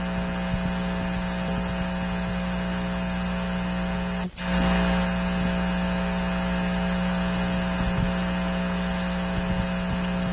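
Steady electrical mains hum on the audio line, with a brief dropout about four seconds in.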